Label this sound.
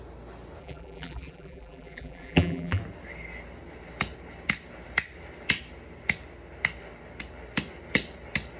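hammer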